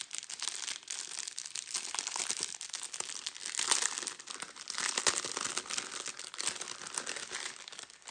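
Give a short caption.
Small plastic self-seal bags of diamond painting drills crinkling and crackling as they are handled and sorted.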